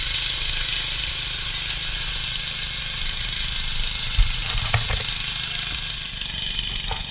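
Small petrol engine of a Honda tracked power carrier running steadily with a rapid low putter, its tracks and frame rattling mechanically. Two faint clicks come about five and seven seconds in.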